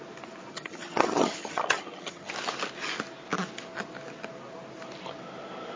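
Pages of a picture book being turned by hand: soft paper rustling with a few light brushes and taps, the louder ones in the first half.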